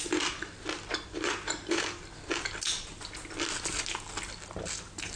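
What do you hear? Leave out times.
A person chewing and biting crispy, well-cooked chicken wings with crunchy skin: a run of irregular crunches.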